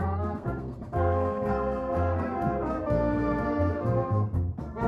Wilhelm-Kuhr-Straße, Berlin, Germany - Freier Bläser Chor Berlin: the brass bands easter concert
The Freier Bläser Chor Berlin has been in existence since 1926 - the oldest brass band in Berlin. This 2pm concert, in the Bürgerpark Rosengarten Pavilion, took place in beautiful, warm, sunny spring weather.
20 April 2019